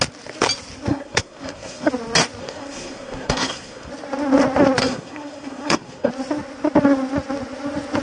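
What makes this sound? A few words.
insect swarm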